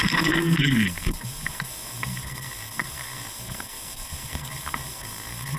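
Underwater knocking and scraping against an action-camera housing on a jigging line. In the first second there is a loud cluster of knocks with short wavering low tones, ending in a sharp knock; after that come scattered faint clicks over a low hum.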